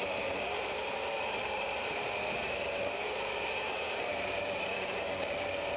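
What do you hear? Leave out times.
Large commercial immersion blender running steadily while it purees chunky marinara sauce in a pot. The motor gives a steady high whine over a slightly wavering lower hum.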